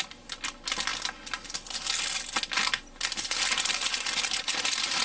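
Hard plastic model-kit runners (sprues) clicking and clattering as they are handled and shuffled: a rapid, irregular run of light clicks and clacks.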